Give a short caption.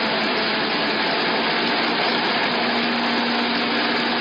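Small wheat flour milling machine running while grinding wheat: a loud, steady mechanical hum and rush with a few faint steady tones, unchanging throughout.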